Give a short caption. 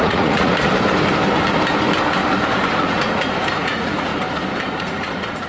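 Train running on rails, wheels clicking rapidly over the rail joints in a steady clickety-clack.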